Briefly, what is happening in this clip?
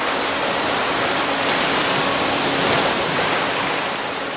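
Sea waves breaking on a sandy beach.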